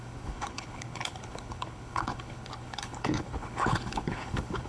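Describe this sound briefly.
A cardboard box of '08 Fleer Ultra hockey card packs being opened and emptied by hand.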